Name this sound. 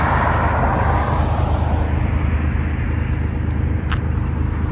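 road traffic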